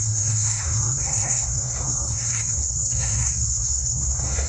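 Crickets chorusing: a steady, unbroken high-pitched trill.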